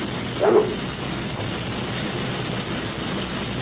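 Steady room noise, with one short, louder sound a little under a second in.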